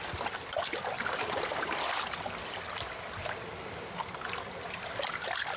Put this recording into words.
ho usato il mio Zoom H2N in modalità MS, io in piedi sopra gli scogli l'ho puntato verso il frangersi delle onde